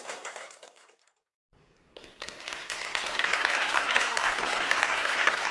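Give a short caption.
Audience applauding.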